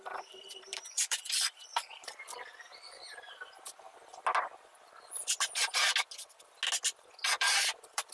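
Irregular scraping strokes of a trowel and mortar against a lightweight aerated concrete block as the block is set, with two sharp knocks about four and a half and six and a half seconds in.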